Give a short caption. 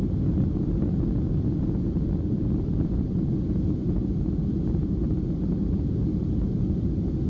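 Cabin noise of a Boeing 757-200 on its takeoff roll: a loud, steady rumble of the engines and the wheels on the runway.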